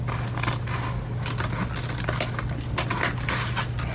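Scissors cutting paper, a handful of soft snips and paper rustles.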